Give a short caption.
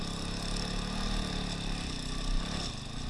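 Engine of an all-wheel-drive 2x2 off-road motorcycle running steadily while riding.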